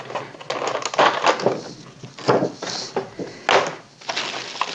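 Bubble wrap crinkling and rustling as it is peeled off a clear plastic keycap tray, in irregular crackles with a few sharper clicks.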